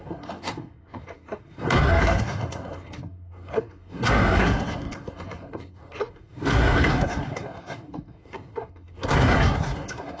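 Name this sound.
snowmobile engine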